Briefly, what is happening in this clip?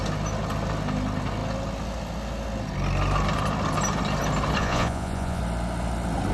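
Komatsu D20P bulldozer's diesel engine running steadily while working.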